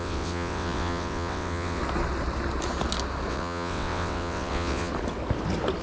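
Stream water rushing steadily, with a few light ticks and a brief thump right at the end.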